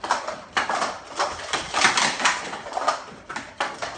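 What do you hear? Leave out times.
Sport-stacking cups being rapidly upstacked and downstacked on stack mats by two stackers at once: a dense, fast clatter of plastic clicks and taps.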